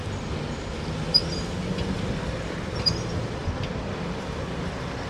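Road traffic passing, with a trolleybus and a car on the move: a steady low rumble, broken by a few short high squeaks and a sharp tick about a second in.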